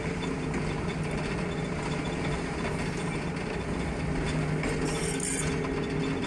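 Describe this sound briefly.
TGM6V diesel-hydraulic shunting locomotive running along the track: a steady diesel engine note under the rattle and clank of its wheels on the rails.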